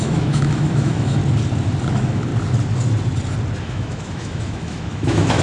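Steady, loud low rumble, with a short rustling noise near the end.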